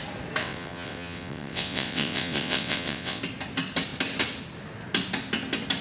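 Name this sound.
spatula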